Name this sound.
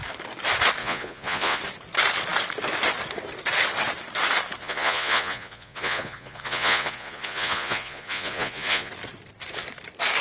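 footsteps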